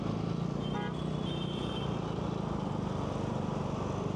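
Motorcycle engine running steadily as it moves off in traffic, with a short vehicle horn toot about a second in.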